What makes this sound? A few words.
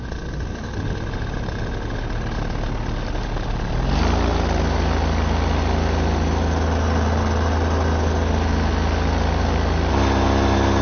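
paramotor engine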